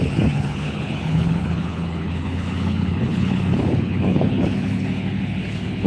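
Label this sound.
car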